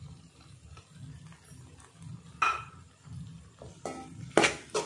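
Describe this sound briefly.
Steel spoon stirring and scraping in an aluminium kadai, mixing mashed boiled potato into sautéed onion masala.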